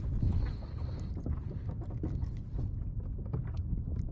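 Water lapping against a fishing kayak's hull, with wind buffeting the microphone and scattered small clicks and knocks. A thin, high, steady whine lasts about a second near the start.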